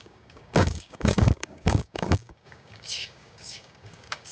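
Handling noise from a handheld camera being grabbed and jostled: several loud rubbing, scraping bursts in the first half, then softer hissing scrapes near the end.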